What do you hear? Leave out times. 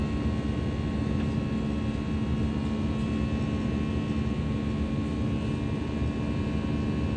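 Airbus A319-112's CFM56-5B turbofan engines heard inside the cabin in flight: a loud, steady rumble with a steady low hum and several fainter higher tones over it.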